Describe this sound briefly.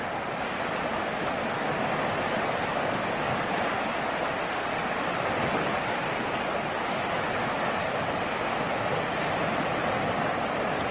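Steady rushing of a fast-flowing, flood-swollen river.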